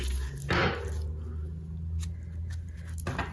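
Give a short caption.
A deck of Wise Dog Tarot cards being shuffled by hand: soft rustling of the cards.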